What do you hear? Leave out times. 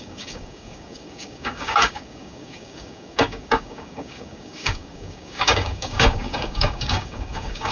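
A Big Shot hand-cranked die-cutting machine being used out of shot to cut a circle from a card gift bag: scattered clicks and taps of handling.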